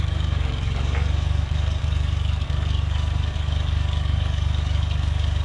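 1968 Ford 5000 tractor engine running steadily at low speed with a fast, even exhaust pulse, as the tractor moves slowly in reverse. The sound cuts off abruptly at the end.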